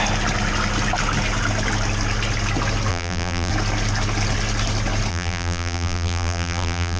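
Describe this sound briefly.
Water splashing steadily from a PVC return pipe into a pool pond, over the steady low hum of a submersible pond pump.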